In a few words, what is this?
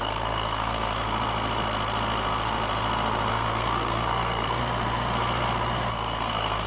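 tractor engine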